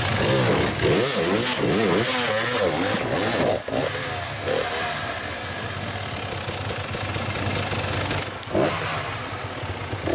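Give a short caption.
Trail motorcycle engines revving and running, the pitch rising and falling repeatedly.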